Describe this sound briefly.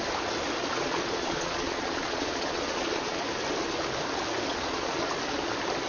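Water cascading over a rocky waterfall into a pool: a steady, even rush of falling and flowing water that does not change.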